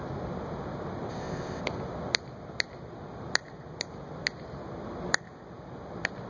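About eight sharp finger snaps, irregularly spaced roughly half a second apart, starting about two seconds in, over a steady background hiss.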